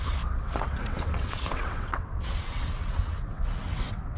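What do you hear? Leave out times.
Aerosol spray paint can spraying in many short strokes, the hiss cutting off and starting again dozens of times as the nozzle is pressed and released.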